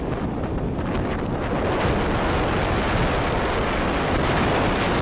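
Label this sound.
wind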